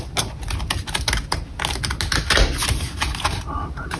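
Card and paper swatches of a sample book being leafed through by hand: a run of faint, quick paper clicks and flaps, the loudest about two and a half seconds in.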